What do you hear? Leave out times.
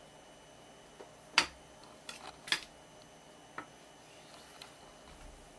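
A kitchen knife and a raw fish fillet handled on a wooden cutting board: about half a dozen sharp taps and knocks, scattered.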